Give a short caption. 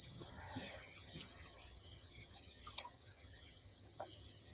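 Steady, high-pitched insect chorus droning without a break. Over it come scattered low rustles and faint knocks.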